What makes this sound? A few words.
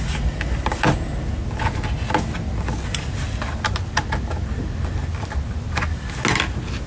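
plastic clips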